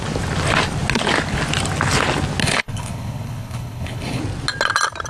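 Metal spoon scraping and clacking against a plastic mixing bowl as chopped pork, shrimp and shallots are stirred together, in sharp, irregular clicks, with a brief break about two and a half seconds in and a quick flurry of clicks near the end.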